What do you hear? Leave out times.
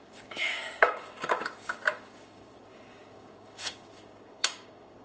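Steel pry bar clinking and scraping against the bolts and housing of a Ford 4R100 transmission's front pump as the pump is pried loose: a few scattered sharp clinks.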